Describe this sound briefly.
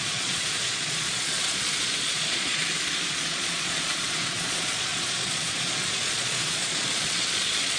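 Steam locomotive blowing off steam in a loud, steady hiss.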